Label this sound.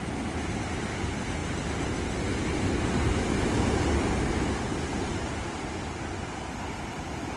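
ocean waves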